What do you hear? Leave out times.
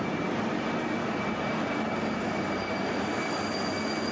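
Diesel passenger trains running at a station platform: a steady rumble of engines and steel wheels on rail, with thin high whines on top.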